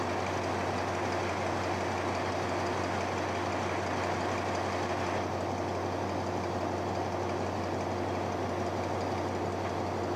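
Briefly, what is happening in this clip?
A diesel locomotive engine.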